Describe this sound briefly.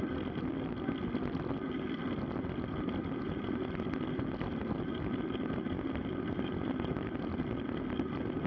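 Steady rushing wind and road noise from a road bicycle in motion, picked up by the camera riding along, with a few brief clicks scattered through it.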